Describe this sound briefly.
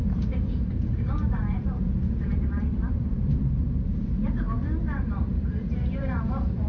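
A steady low rumble inside a moving ropeway gondola cabin, with people's voices talking over it throughout.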